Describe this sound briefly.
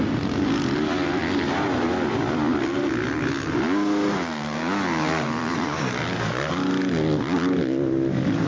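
Several motocross bikes racing, their engines revving up and down as riders accelerate, shift and back off, the rising and falling engine notes overlapping throughout.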